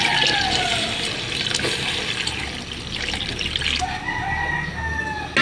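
Water poured from a glass bowl into a wok of sponge gourd and sardines, with a rooster crowing twice in the background. A brief loud clatter near the end.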